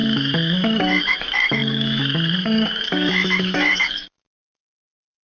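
LG Voyager (VX10000) built-in ringtone playing as a direct audio transfer: a phrase of low stepped notes repeating about every two seconds under a wavering high tone and short chirps. It cuts off suddenly about three and a half seconds in, followed by dead silence.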